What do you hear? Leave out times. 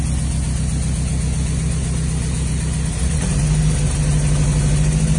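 Nissan 200SX engine running with a misfire: it idles.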